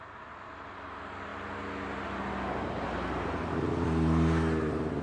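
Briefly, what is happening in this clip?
A motor vehicle drives past.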